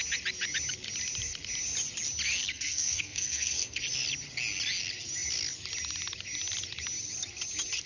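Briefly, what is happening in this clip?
Swiftlets calling: a dense, continuous high twittering of adult and chick calls.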